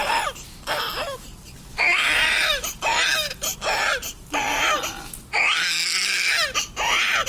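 Newborn baby crying: short cries broken by two long wails, about one and a half seconds in and about five and a half seconds in.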